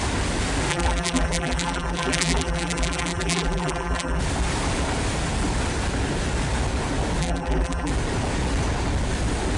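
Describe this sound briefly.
BCN/A covered freight wagons rolling past at speed, a loud, continuous rumble of steel wheels on the rails.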